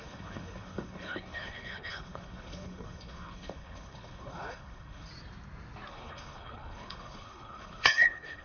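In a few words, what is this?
softball bat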